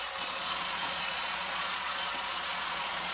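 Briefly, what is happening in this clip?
Hand-held pneumatic grinders running inside a McCormick-Deering engine block's cylinder opening, cleaning off rust.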